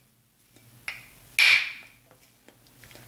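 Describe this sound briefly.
Copper-headed billet (copper bopper) striking the edge of a Flint Ridge flint preform in percussion flaking.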